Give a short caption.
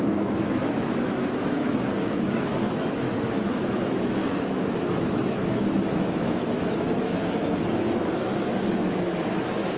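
A field of winged sprint cars' 410 cubic inch methanol V8 engines lapping a dirt oval. They make a loud, continuous drone whose pitch rises and falls as the cars pass and go round the turns.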